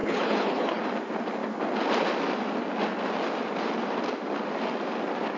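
Wind rushing over the microphone: a steady, noisy rush with small swells and a few faint ticks.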